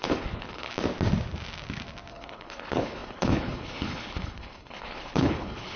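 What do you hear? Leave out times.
Aerial fireworks bursting in a continuous display.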